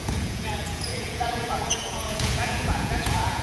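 A basketball bouncing on an indoor court floor, with players' voices calling out over it.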